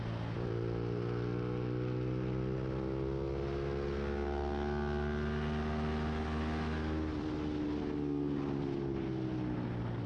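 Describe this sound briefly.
Lexmoto Viper 125 motorcycle's single-cylinder 125 cc engine running while riding, with wind rush.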